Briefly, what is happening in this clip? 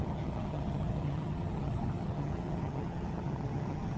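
Heavy diesel engines of a mobile crane and a Mitsubishi Fuso tractor unit running steadily while the crane holds a shipping container over the flatbed trailer.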